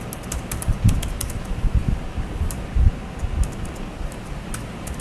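Computer keyboard keys tapped at an irregular pace while a word is typed and corrected, over a steady background hum and a few soft low thumps.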